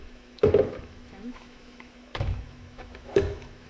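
Plastic blender jar and lid being handled and fitted onto the blender base: a few knocks and clatters, ending in a sharp clack as the lid goes on about three and a half seconds in, over a faint steady hum.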